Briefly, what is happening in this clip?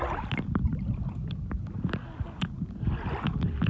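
Shallow seawater washing around a submerged camera, muffled and rumbling, with many scattered sharp clicks and knocks throughout.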